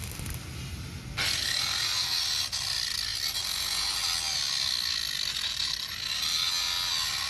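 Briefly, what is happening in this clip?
Stick (shielded metal arc) welding on a steel truck chassis rail.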